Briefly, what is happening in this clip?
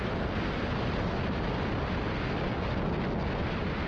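CFMOTO CForce 625 ATV's single-cylinder engine running at speed, under heavy wind rushing on the microphone.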